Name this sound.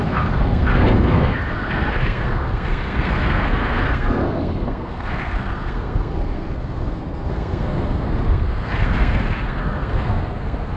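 wind noise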